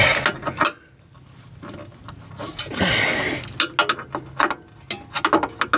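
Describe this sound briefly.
Screwdriver prying and scraping at a rubber exhaust hanger bushing under a car.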